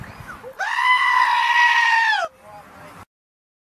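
Goat screaming: one long, loud, human-like yell lasting about a second and a half, held on one pitch and cut off suddenly.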